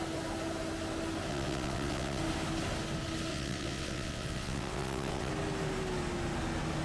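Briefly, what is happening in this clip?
Claas Jaguar forage harvester chopping maize with a tractor alongside: heavy diesel engines running steadily under load.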